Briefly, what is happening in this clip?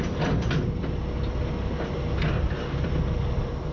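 Heavy vehicle engine running steadily.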